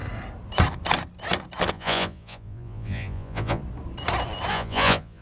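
Hand ratchet clicking in short, irregular strokes, about six quick bursts and then a denser run near the end, as a grab-bar bolt is tightened into a windshield frame.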